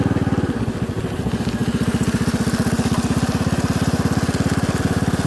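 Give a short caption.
Motorcycle engine running at a steady cruise along a dirt track.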